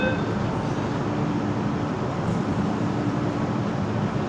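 MTR M-Train (A165/A172) pulling out of the station: a steady rumble of wheels and motors with a faint low hum. A steady high tone stops just after the start.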